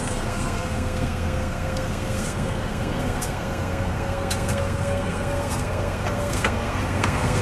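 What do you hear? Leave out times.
Electric commuter train running, heard from inside the carriage.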